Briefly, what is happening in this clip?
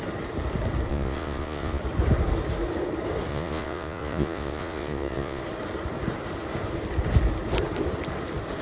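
Steady rush of a bicycle on the move, with tyre and road rumble and scattered short knocks from bumps.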